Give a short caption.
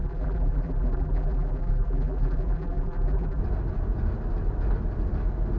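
Steady low rumble and rush aboard a bulk carrier under way: the ship's engine drone mixed with wind on the microphone, unchanging throughout.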